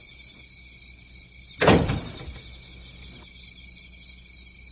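Crickets chirping steadily in a high trill that pulses about three times a second. One sudden louder thud cuts in about two seconds in.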